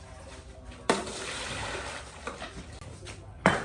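Water scooped from a large clay water jar poured into a metal basin, splashing for about a second, then a sharp knock near the end.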